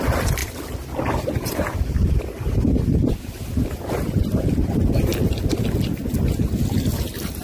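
Wind buffeting a phone microphone on an open boat at sea: a low, uneven rumble with louder gusts about two and a half and four and a half seconds in.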